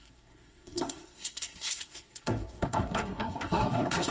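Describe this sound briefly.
A metal wrench clinking and scraping on the nut of a stainless kitchen sink strainer basket drain as the joint is tightened.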